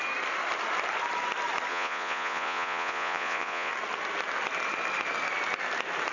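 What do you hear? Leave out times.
Audience applauding steadily, with a few voices calling out and cheering over the clapping.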